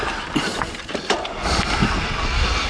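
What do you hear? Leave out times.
Mountain bike riding down a dirt trail: tyres rolling over dirt and roots, with the bike rattling over bumps and wind rumbling on the microphone.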